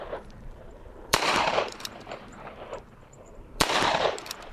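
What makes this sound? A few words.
revolver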